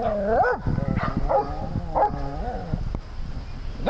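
Dogs barking and yelping while playing: a drawn-out first bark, three quick barks, then a pause and one more bark near the end.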